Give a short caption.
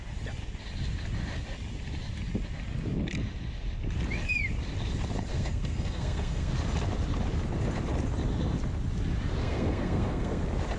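Wind rushing over the rider-carried action camera's microphone as a downhill mountain bike runs at speed down a dirt track, mixed with tyre and bike noise over the rough ground.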